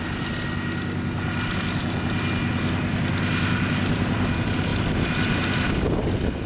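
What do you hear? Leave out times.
Douglas DC-3 Dakota's two radial piston engines running on the ground with propellers turning: a steady, throbbing engine note whose loudness rises and falls a little.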